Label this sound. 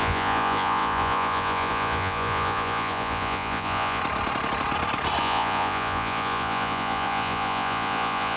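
disc cutter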